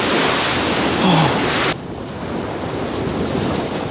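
Waves breaking and washing onto a sandy shore, with wind buffeting the microphone. About two seconds in the sound cuts abruptly to a quieter, steady wash of surf.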